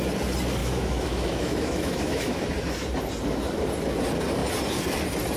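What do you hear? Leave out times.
Passenger coaches of a steam excursion train rolling past close by, steel wheels clacking steadily over the rail joints.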